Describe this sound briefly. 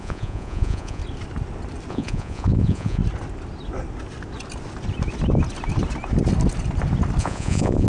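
Footsteps in sandals on a wooden boardwalk.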